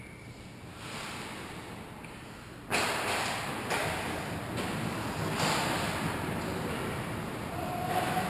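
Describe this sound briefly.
Ice hockey play in an arena: skate blades scraping and carving on the ice, with scattered clacks of sticks and puck.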